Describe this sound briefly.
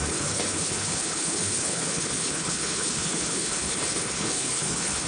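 Chicken breast pieces sizzling steadily in a hot pan while a wooden spoon stirs them.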